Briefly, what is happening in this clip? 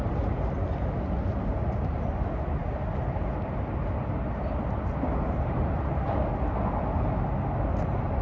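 Steady low rumble of road traffic, with no breaks or separate events.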